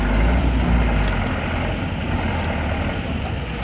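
Low, steady rumble of vehicle engines, heaviest in the first second and a half.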